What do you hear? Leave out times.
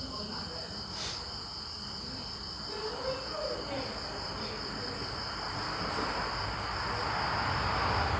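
Insects trilling steadily in two high, finely pulsing tones.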